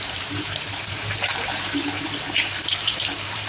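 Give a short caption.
Black chickpea kebab patties shallow-frying in hot oil on a medium flame.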